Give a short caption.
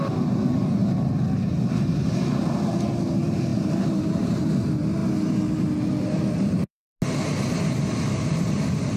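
Steady low rumble of a wildfire burning buildings.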